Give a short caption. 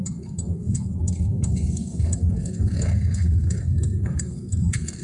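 Car driving, heard from inside the cabin.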